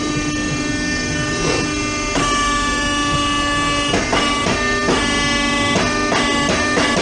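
Huth hydraulic exhaust tube bender running with a steady, many-toned hum. From about halfway in, a string of sharp clicks comes closer and closer together toward the end.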